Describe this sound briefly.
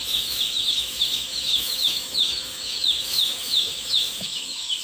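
A crowd of newly hatched chicks peeping, with many high-pitched cheeps overlapping in a steady chorus.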